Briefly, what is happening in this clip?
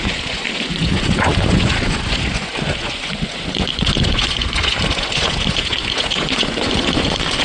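Mountain bike riding over a rough dirt trail: the tyres rumble on the ground while the bike rattles and knocks unevenly over bumps.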